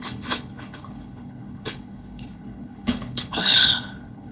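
Eating mouth sounds close to the microphone: a few wet lip smacks and chewing clicks, then a short breathy hiss about three and a half seconds in.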